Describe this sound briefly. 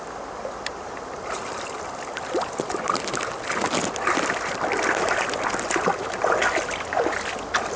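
Shallow river flowing steadily.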